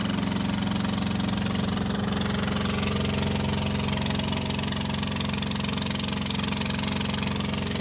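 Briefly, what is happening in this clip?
Small wooden river boat's engine running steadily at an even pace, over the rush of water along the hull.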